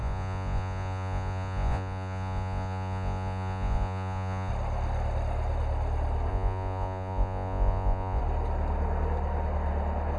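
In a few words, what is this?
car engine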